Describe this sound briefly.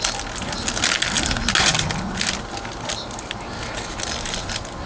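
Foil wrapper of a trading-card pack being torn open and crinkled by hand. It is a faint crackling with a few sharper crinkles.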